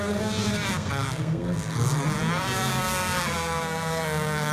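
Several derby cars' engines revving on a dirt figure-8 track, the engine note falling and then climbing again about two seconds in as the cars accelerate.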